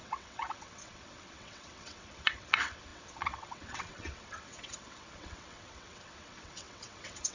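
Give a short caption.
Silver Java sparrow giving soft, short chirps and clicking notes, scattered singly or in small clusters with pauses between.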